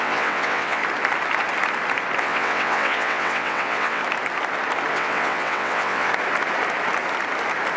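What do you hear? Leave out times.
Audience applauding, a dense, steady clapping that holds at an even level throughout.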